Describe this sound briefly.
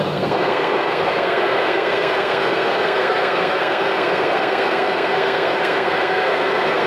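Metal lathe running while a carbide-insert turning tool takes a light finishing pass on a metal shaft. The steady cutting noise.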